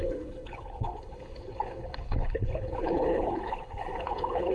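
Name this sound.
water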